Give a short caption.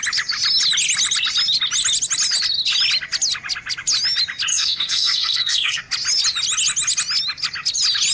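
Small songbirds chirping and trilling rapidly and without a break, a bird-lure recording meant to draw wild small birds in.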